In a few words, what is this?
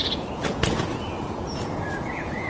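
songbird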